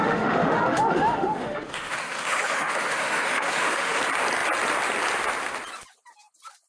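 Applause with cheering and whoops. It starts suddenly, runs for about six seconds well above the level of the room, then cuts off abruptly.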